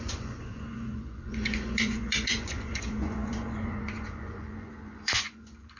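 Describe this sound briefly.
Sharp plastic clicks and knocks as flat-head screwdrivers pry at the lens clips of a Spanninga Duxo bike light's plastic housing and the lens pops off.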